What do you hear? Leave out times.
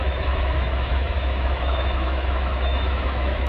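EH101 Merlin helicopter running, a steady deep rumble and hiss with a faint high whine.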